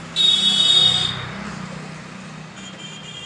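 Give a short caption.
Large steel rolling shutter rolling up, its slats and guides giving short high-pitched metallic screeches in repeated bursts.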